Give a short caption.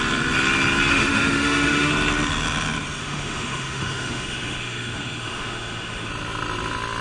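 Dirt bike engine heard close up from on board under hard throttle.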